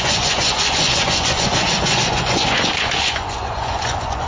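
Sandpaper rubbed by hand over the wooden riser of a 1967 Ben Pearson Sovereign Mace recurve bow, in quick back-and-forth scratchy strokes that stop about three and a half seconds in. The sanding strips the old polyurethane finish off the handle.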